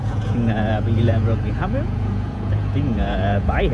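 A man talking over a steady low vehicle hum, like a car engine and road noise heard from on board.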